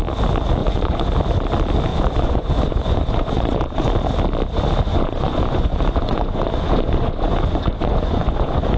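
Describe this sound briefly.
Wind buffeting an action camera's microphone as a road bike rides at about 40–50 km/h. It is a loud, steady, fluttering rumble.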